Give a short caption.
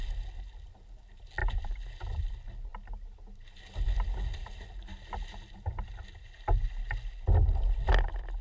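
A hooked halibut thrashing and splashing at the surface beside a plastic kayak, with water slapping against the hull. Irregular sharp knocks and splashy surges sound over a low rumble.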